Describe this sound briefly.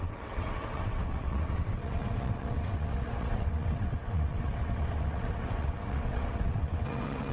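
Steady drone of idling vehicle engines and machinery with a low rumble.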